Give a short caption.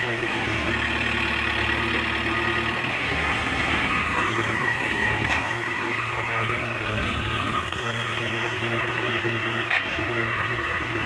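Case 851EX backhoe loader's diesel engine running steadily as its backhoe bucket pulls a concrete mixer, with a few sharp knocks at intervals.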